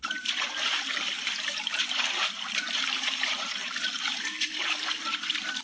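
Rushing, splashing water from a stream or small cascade, loud and steady, with a few faint short high chirps over it; the sound cuts off abruptly at the very end.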